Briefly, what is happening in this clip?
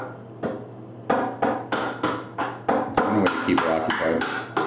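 A toddler drumming with a plastic toy shovel in an empty bathtub.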